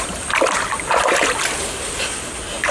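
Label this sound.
water splash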